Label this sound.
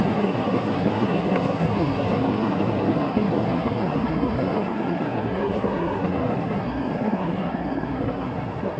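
bullet train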